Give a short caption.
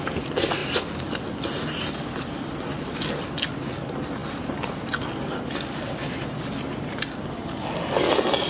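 Close-miked eating sounds: plastic-gloved hands pulling apart braised sheep's head meat.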